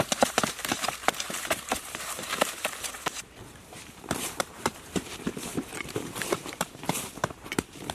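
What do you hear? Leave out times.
Hands scraping and scooping dry, dusty soil.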